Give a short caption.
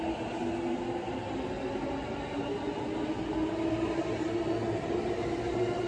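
JR Chuo Line electric commuter train departing: its traction motors give a whine that rises slowly in pitch as the train gathers speed, over the steady rumble of the wheels on the rails.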